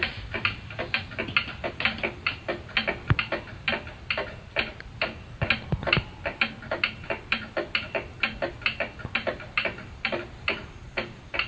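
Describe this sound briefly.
Antique Japanese Vessel-brand (帆船時計) spring-driven pendulum wall clock ticking: a faint, steady, even tick-tock from its escapement.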